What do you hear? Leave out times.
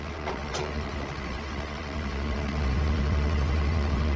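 Skid steer engine running steadily, with a few sharp metal clanks.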